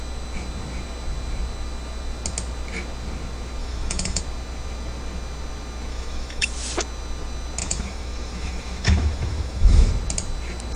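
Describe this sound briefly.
Irregular computer mouse clicks and a few keyboard taps, a dozen or so scattered sharp clicks, over a low steady hum.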